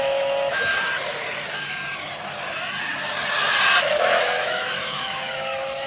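Toy RC tank's electric drive motors and gearboxes whining as it drives, the pitch rising and falling with changes of speed.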